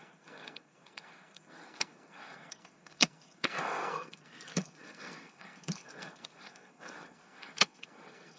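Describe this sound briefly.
Ice axes and crampons striking snowy ice in sharp, scattered hits while a lead ice climber moves up, with climbing hardware such as carabiners jangling on the harness.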